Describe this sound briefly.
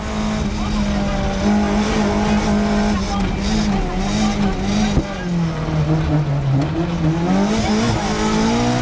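Renault Clio Williams rally car's four-cylinder engine heard from inside the cabin at full throttle. The pitch climbs through each gear and drops sharply at each of several quick upshifts.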